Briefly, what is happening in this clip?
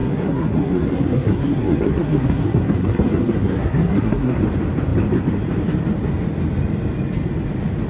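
Freight train of autorack cars rolling past at close range: a steady rumble of wheels on rail with clacking over the rail joints.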